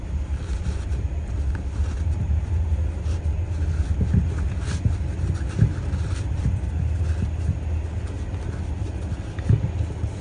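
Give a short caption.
Hands handling a sneaker and its laces on a wooden surface: soft rustling and a few light knocks.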